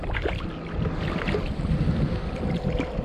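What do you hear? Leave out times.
Wind buffeting the microphone, with scattered small splashes and clicks as a hooked trout thrashes at the surface close to the bank.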